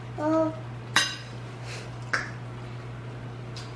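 Tableware at a meal: two sharp clinks of cutlery or dishes, one a little after a second in and one about two seconds later, over a steady low hum. A child's short sung note comes near the start.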